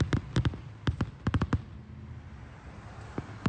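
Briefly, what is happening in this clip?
Aerial fireworks shells bursting: four volleys of rapid sharp bangs and crackles.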